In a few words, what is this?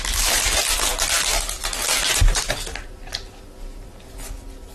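foil wrapper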